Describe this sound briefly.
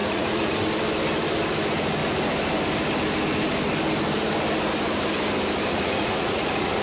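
Kembar Teknika MCB12M clay brick extruder running steadily under load as it pushes out a column of clay, with a constant, loud machine drone.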